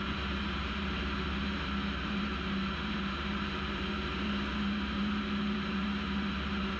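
SYIL L2 CNC lathe turning an aluminium part: a steady spindle hum under the hiss of the tool cutting, constant in pitch and level.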